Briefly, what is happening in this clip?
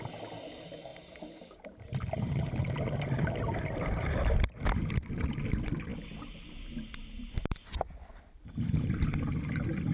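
Scuba diver breathing through a regulator underwater.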